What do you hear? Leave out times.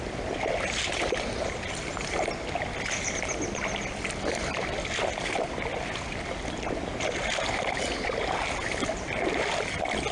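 Shallow river water running over a gravel bed.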